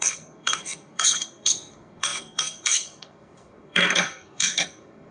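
Metal spoon scraping and tapping against a small ceramic bowl as diced onion is pushed out of it, a quick series of short scrapes, with a louder clatter about four seconds in.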